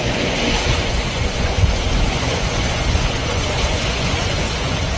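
Elbe floodwater rippling and lapping across a flooded riverside path, a steady watery rush.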